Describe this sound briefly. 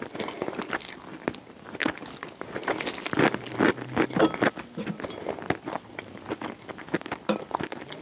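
Close-miked eating sounds: a person chewing rfissa, with irregular wet mouth clicks and smacks.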